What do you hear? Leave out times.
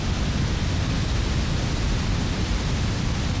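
Water pouring over a spillway and churning below it.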